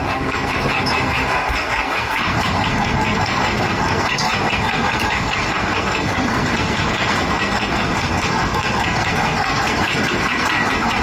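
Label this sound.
machine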